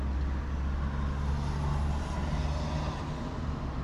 Rokiškis, Lithuania, evening cityscape
not so far from municipality building...policemen came asking me what I am going to do....
Panevėžio apskritis, Lietuva, 17 February 2020, 17:55